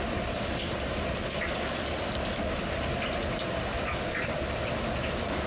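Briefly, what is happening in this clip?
Hot oil in a wok sizzling and crackling steadily as egg-and-starch-coated chicken deep-fries, with scattered small pops over a steady low roar from the kitchen range.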